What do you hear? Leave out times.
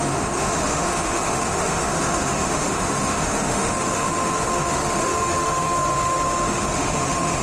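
A New Holland Ghazi diesel tractor runs steadily under load, belt-driving a wheat thresher whose spinning drum and pulleys add a steady whine and churning rattle as wheat is fed in.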